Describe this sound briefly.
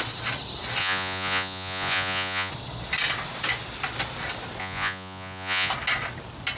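Irregular sharp clicks and clanks of metal as a boat trailer is moved out from under an aluminum jon boat, over a faint steady low hum.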